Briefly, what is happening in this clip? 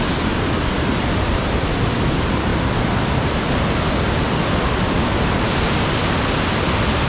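Waterfall rushing steadily, a loud, even sound of falling water.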